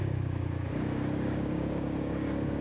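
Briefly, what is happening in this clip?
Honda Forza 300 scooter's single-cylinder engine and exhaust under way, its pitch rising and falling with the throttle.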